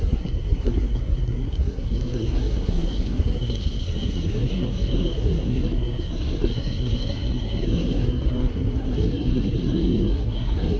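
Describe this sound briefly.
Airflow rushing over the microphone in paragliding flight, a loud, steady, gusting wind noise, with a faint steady high-pitched whine above it.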